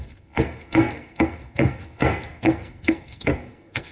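A run of about eight sharp knocks, evenly spaced at roughly two to three a second.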